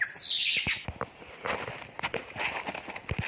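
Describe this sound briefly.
Harsh, rasping calls of drongos in three bursts.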